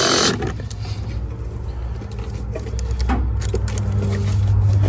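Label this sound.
impact driver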